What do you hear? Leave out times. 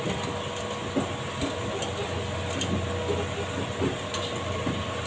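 Scattered light clicks and knocks of a steel bracket being handled and set against a steel hollow-section frame.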